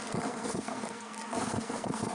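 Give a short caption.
Vacuum cleaner running with a steady motor hum while picking up plastic beads and sequins from a shag rug. Frequent sharp clicks and crackles come in irregular clusters as the debris rattles into the machine.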